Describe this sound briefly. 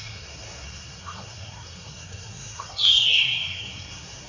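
Several short, high-pitched animal calls that drop sharply in pitch.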